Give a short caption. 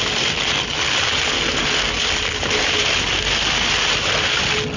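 Aluminium foil being folded, crimped and crumpled by hand as it is wrapped into a tight sealed parcel around a whole fish: a continuous run of irregular crinkling and crackling.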